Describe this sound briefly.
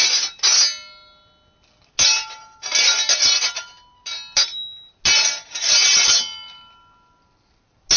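Sword blades clashing.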